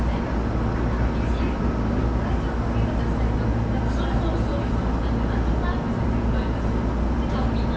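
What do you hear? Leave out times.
Sotetsu commuter train heard from inside the car, giving a steady low hum as it creeps into a station at walking pace, slowing almost to a stop.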